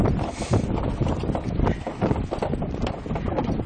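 Hoofbeats of a walking horse on a snow-covered track, with wind buffeting the microphone.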